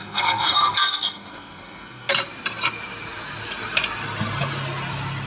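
Metal parts clinking and clattering as they are handled by hand, then a single sharp metal knock and a few lighter clicks as parts are fitted together.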